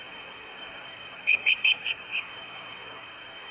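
Osprey giving a quick series of five sharp whistled chirps, the first three loudest and the last two fainter, over a steady hiss.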